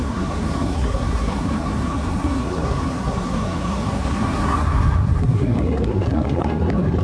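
A vehicle driving fast on a highway, heard from inside the cabin: a steady engine drone with road noise. From about four and a half seconds in it grows louder, with wind buffeting and crackling on the microphone.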